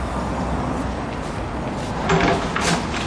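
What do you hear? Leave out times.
Low steady background hiss.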